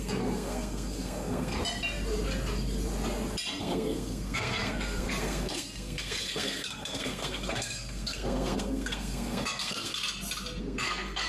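Ceramic plates and bowls clinking and knocking as they are taken off a dishwasher rack, over the steady running noise of a single-tank conveyor dishwasher.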